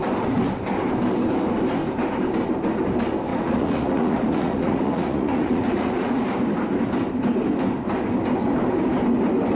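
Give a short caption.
Passenger train running steadily along the track: a continuous rumble of wheels on rails, with many small clicks and knocks throughout.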